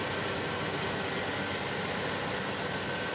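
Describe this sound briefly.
Claas Lexion 760 TerraTrac combine harvester running under load while harvesting protein peas: a steady mix of engine and threshing machinery noise with a faint high whine.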